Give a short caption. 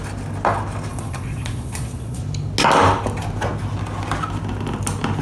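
Sharp clicks and knocks of a small screwdriver and loose screws against the metal chassis of a TV receiver box as it is unscrewed and handled. There is a handful of separate clicks.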